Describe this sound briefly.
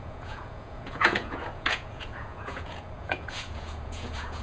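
Woodworking clamps being set and tightened on a glued-up tabletop: irregular clicks and knocks of the quick-grip triggers and the clamp jaws against wood and the metal saw table.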